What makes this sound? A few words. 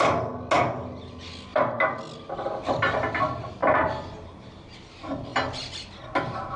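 hammer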